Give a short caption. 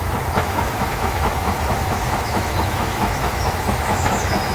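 A Stanier 8F 2-8-0 steam locomotive hauling a train of loose-coupled mineral wagons as it approaches, running steadily with the wheels and wagons rattling on the track. Birds chirp throughout.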